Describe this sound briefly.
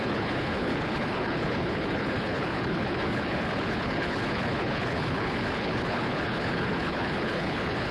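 Radio-control DC-6B scale model's engines and propellers running steadily in flight, with air rush, picked up very loud by a camera mounted on the model; a thin steady whine sits over the noise.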